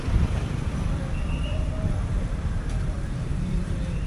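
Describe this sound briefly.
Busy street ambience.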